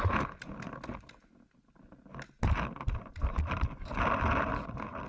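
Paintball markers firing in quick strings of sharp pops, mixed with loud shouting, in two spells: a short one at the start and a longer one from about two and a half seconds in.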